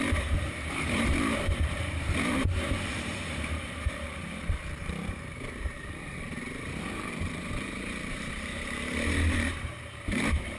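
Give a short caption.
Dirt bike engine heard from onboard, revving up and down again and again as it is ridden round a motocross track, with rushing noise and frequent knocks from bumps and landings.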